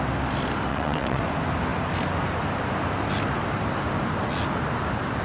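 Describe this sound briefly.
Outdoor ambience.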